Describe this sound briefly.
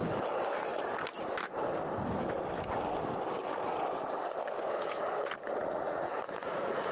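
Skateboard wheels rolling on a concrete skatepark surface, with repeated sharp clacks of tail pops and board landings.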